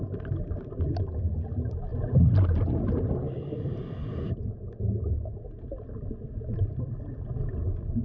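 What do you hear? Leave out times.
Underwater ambience heard through a camera housing: a muffled low rumble of moving water that swells into louder rushing surges several times.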